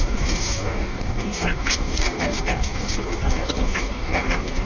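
Red onion being cut with a knife held in the hand: scattered small crisp clicks and crunches. Short high animal calls come and go in the background.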